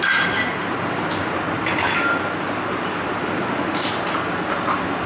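A few light clinks and knocks of toy kitchen utensils, small steel cups and plastic pots being handled in play; the sharpest clink, about a third of a second in, rings briefly. A steady hiss runs underneath.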